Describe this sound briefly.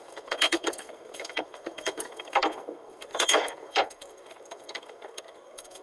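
Scattered knocks and clatter of lumber and tools being handled during stud-wall framing.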